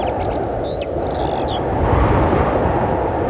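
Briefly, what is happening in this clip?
Outdoor nature ambience.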